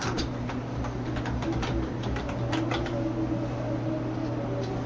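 Clicking of a computer keyboard and mouse: a quick, irregular run of clicks in the first three seconds and one more near the end, over a steady low hum.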